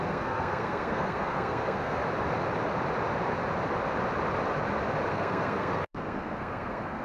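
Mountain stream rushing over small rocky cascades: a steady, even rush of water. About six seconds in it cuts off for an instant, and a slightly quieter steady rush follows.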